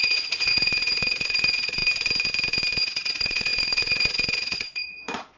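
Small brass puja hand bell (ghanti) rung rapidly and continuously for about five seconds, giving a bright, steady jangling ring that stops abruptly.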